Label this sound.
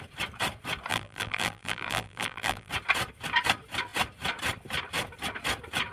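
chaff cutter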